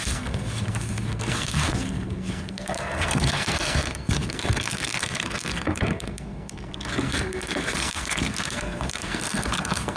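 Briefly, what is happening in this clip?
A paper shopping bag and a clear plastic bag crinkling and rustling in irregular bursts as they are handled and unpacked.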